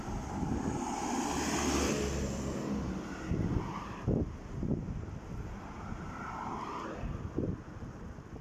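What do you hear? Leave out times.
Street ambience: wind rumbling in irregular gusts on the microphone.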